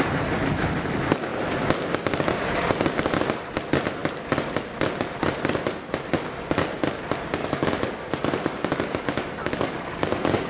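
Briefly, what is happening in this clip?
Fireworks display firing continuously.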